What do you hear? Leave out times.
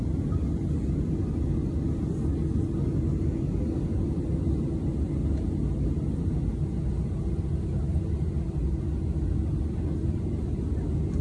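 Steady cabin noise of a Boeing 737-800's CFM56-7B jet engines at taxi power, heard from a window seat beside the engine.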